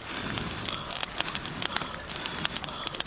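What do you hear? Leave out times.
Small stick campfire catching and crackling.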